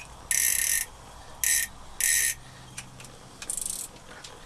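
Ice-fishing reel's drag buzzing in four short bursts as a hooked fish pulls line off against it.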